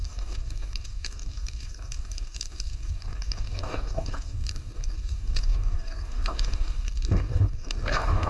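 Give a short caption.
Muffled underwater water noise: a steady low rumble with sloshing and gurgling, broken by a few dull knocks.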